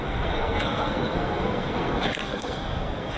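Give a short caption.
Steady wash of surf and wind on the beach, with a few light clicks and taps as a fish is handled at the esky and laid on a plastic measuring ruler.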